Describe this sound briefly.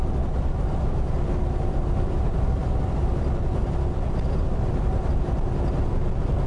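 Semi truck's diesel engine and tyre noise droning steadily inside the cab while cruising at highway speed, a low rumble with a faint steady hum above it.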